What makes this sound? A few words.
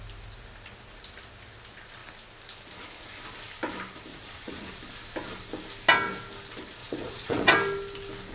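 frying food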